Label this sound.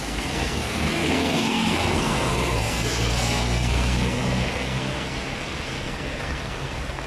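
car traffic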